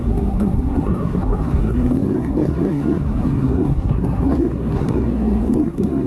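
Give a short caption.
2020 KTM 300 XC two-stroke single-cylinder engine, fitted with throttle-body injection, revving up and down.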